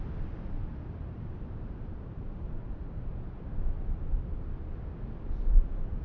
ratingen, kirche peter + paul, dicke märch - ratingen, kirche peter + paul, turmatmo
atmo aufgenommen im kirchturm, mittags
soundmap nrw:
social ambiences/ listen to the people - in & outdoor nearfield recordings